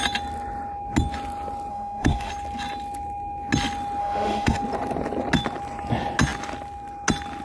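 A pick striking stony creek-bed gravel, about ten sharp clinking blows roughly a second apart, as it digs into the gravel wash layer. A faint steady tone runs underneath.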